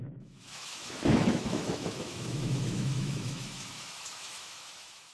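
Thunderstorm: a low rumble of thunder, then steady rain hissing from about half a second in, with a loud thunderclap soon after and more rolling rumble. It all cuts off suddenly near the end.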